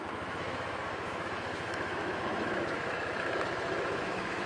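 A 2014 Honda PCX (JF56) scooter's 125 cc single-cylinder engine starts at the push of the starter button and catches at once. It then idles steadily with an even pulse.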